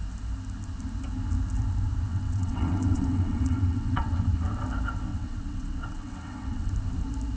Utena, Lithuania, sound study of watertower
examination of aural aspect of abandoned watertower. contact mics and diy electromagnetic antenna